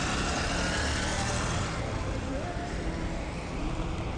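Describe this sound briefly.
Strong gusting wind buffeting the microphone, with road traffic noise mixed in.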